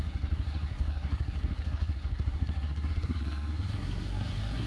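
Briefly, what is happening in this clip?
Yezdi Roadster's single-cylinder engine revved through its exhaust in a throttle loudness test.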